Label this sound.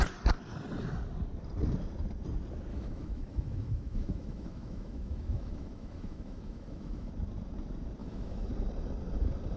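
sled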